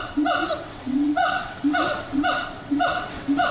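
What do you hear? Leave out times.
Siamang gibbons singing.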